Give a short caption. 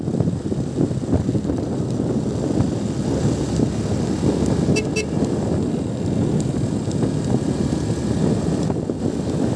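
Steady rush of wind and engine noise from a motorcycle being ridden on the road.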